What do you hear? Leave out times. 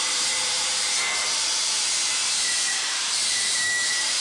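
Cordless angle grinder with a flap disc dressing welded 316 stainless steel sheet, running in three spells with two short breaks.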